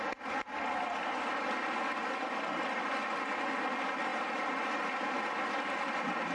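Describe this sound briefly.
A large indoor crowd applauding and cheering in a long, steady ovation after a political announcement.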